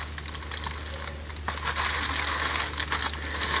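Bubble wrap crinkling faintly as it is handled, with scattered light clicks and rustles.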